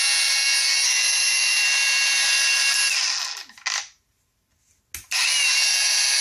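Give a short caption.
A cordless brushless 115 mm angle grinder, an INGCO, running with no load, with a high, steady whine. First come a few handling clicks.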